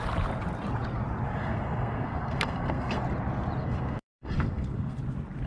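Water sloshing and lapping against a kayak hull over a steady low rumble, with a splash right at the start as a sheepshead on a stringer thrashes at the surface and a few light clicks later. The sound cuts out completely for a moment about three and a half seconds in.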